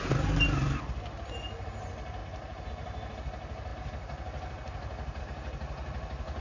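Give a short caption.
Steady low rumble of motor traffic.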